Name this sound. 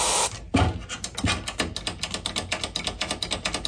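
contact cleaner spray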